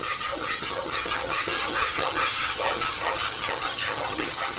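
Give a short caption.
Chicken stock sizzling and steaming as it is poured into a hot cast-iron pan of roux, with faint repeated scrapes of a spoon stirring it in.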